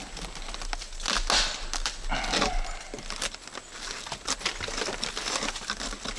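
Rotted roof plywood and asphalt shingles being torn and snapped out by hand, piece by piece: irregular cracking and crackling, with the loudest snaps about a second and a half and two and a half seconds in.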